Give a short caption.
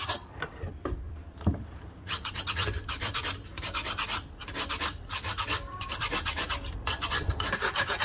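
A knife blade scraping rust and old crust off the outside of an antique cast-iron pot, in rapid rasping strokes with a couple of short pauses. In the later part a steady ringing tone runs under the scraping.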